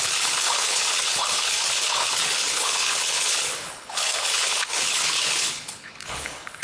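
Tekno robot dog toy giving a loud, continuous mechanical rattling buzz for about four seconds, then a few shorter bursts and sharp clicks.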